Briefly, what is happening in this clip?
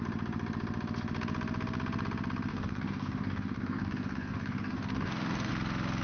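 Two-wheel hand tractor's single-cylinder diesel engine running steadily under load while tilling.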